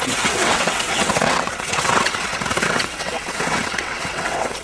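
Cross-country skis and poles crunching and scraping on packed snow, an irregular crisp crackle with scattered small clicks.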